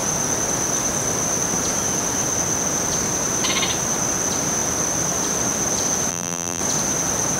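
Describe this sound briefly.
Insects giving a steady, unbroken high-pitched drone.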